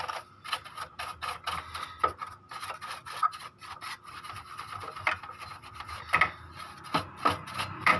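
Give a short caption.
Paintbrush bristles scrubbing dust off the plastic and metal parts inside an opened Epson L3110 inkjet printer, in brisk, irregular strokes.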